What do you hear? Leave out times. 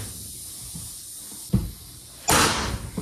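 Soft-faced mallet striking a pneumatic hardwood flooring nailer, each blow firing a nail through the edge of a solid oak board.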